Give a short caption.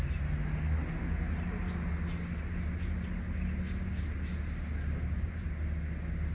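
Low, steady rumble of a motor vehicle's engine on the nearby road.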